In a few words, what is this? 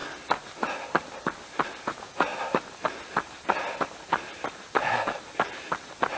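footsteps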